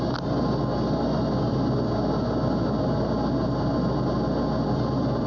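A steady, dense low drone with a few faint, steady high tones over it, holding level without a break.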